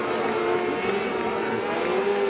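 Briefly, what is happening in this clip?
A field of Super 600 micro sprint cars racing on a dirt oval, their high-revving 600cc motorcycle engines running together in a loud, continuous engine note whose pitch wavers up and down.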